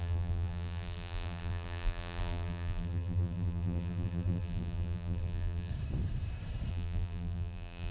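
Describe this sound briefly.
Embraer ERJ-145 regional jet's two turbofan engines running at taxi power with a steady whine over a low rumble as the jet rolls along a wet runway.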